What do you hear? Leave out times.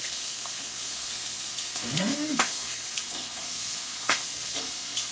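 Strips of pork belly and bacon sizzling steadily on a tabletop grill pan.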